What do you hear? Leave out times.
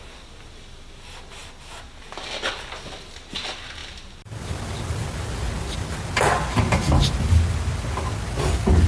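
Hand work on a truck chassis: scattered light clicks, rattles and knocks as air lines are handled and routed.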